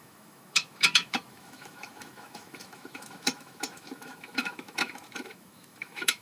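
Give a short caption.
Scattered light metallic clicks and clinks of hand work on an engine-block drilling fixture: the reamer is lifted out of the fixture's guide hole and the fixture's hold-down bolts are undone.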